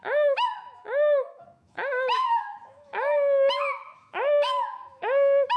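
Small white dog howling in a series of short, arching yowls, roughly one a second, a few held longer.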